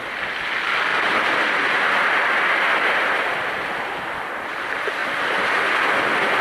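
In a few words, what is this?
ocean waves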